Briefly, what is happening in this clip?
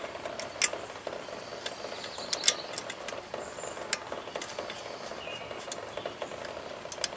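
Scattered light metallic clicks and taps as a rebuilt Shimano coaster-brake rear wheel is fitted into a bicycle frame and its hardware at the chainstay is fastened by hand.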